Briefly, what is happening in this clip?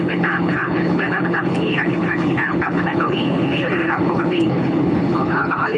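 Steady cabin drone of a Boeing 737-800 in flight, the hum of its CFM56-7B engines and the airflow heard from a window seat over the wing.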